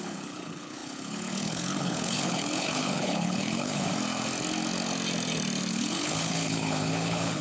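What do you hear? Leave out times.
Honda ATC200X three-wheeler's single-cylinder four-stroke engine revving up and down again and again as it spins donuts on snow and ice.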